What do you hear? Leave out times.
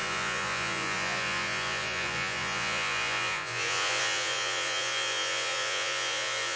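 Countertop blender motor running loud and steady, blending chunks of banana, pineapple, kiwi and orange in milk.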